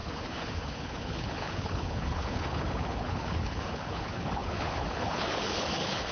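Steady rushing noise inside a moving car: wind buffeting and low road rumble as it drives on a wet dirt road, with a brighter hiss about five and a half seconds in.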